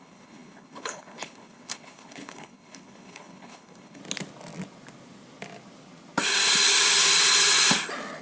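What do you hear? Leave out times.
Bird Mark 8 respirator delivering one breath.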